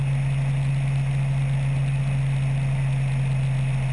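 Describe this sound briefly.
Apollo Jet Star microlight trike's engine and propeller droning steadily in flight.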